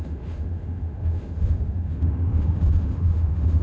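Low, steady road rumble inside the cabin of a moving car.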